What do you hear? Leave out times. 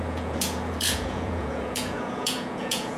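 Ratcheting hand wire crimper clicking quietly as it is handled.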